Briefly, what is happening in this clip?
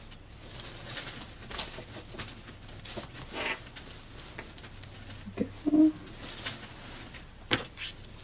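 Artificial pine stems and wired ribbon rustling and crinkling as they are handled and fastened.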